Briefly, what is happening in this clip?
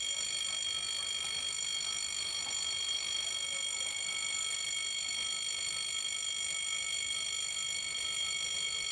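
Level crossing warning bells ringing steadily as the barriers lower to close the crossing, stopping abruptly just as the barriers come fully down.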